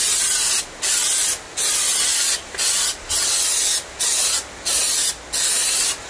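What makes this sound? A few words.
spray can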